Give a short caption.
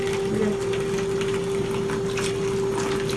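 A steady hum over a continuous rushing noise, like water running.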